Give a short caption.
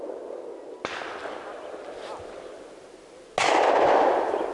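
Shotgun shots during bird shooting.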